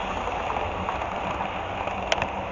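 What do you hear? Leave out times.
Model railway train running past close by.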